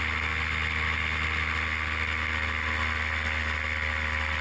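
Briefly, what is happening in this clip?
Paramotor engine and propeller running steadily in flight, a constant drone with no change in throttle.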